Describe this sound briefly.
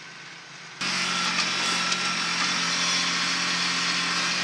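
Kubota B2261 compact tractor's three-cylinder diesel engine running.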